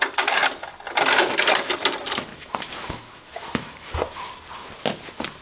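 Rustling and scuffing as a horse's shod foreleg is lifted and held between a farrier's leather apron, then a handful of single sharp knocks and clicks from the hoof and its steel shoe being handled.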